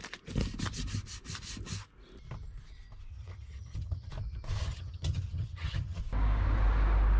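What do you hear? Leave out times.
Pine tongue-and-groove ceiling panels rubbing and knocking as they are pushed into place overhead.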